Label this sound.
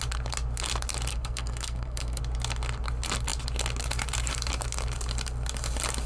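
plastic bag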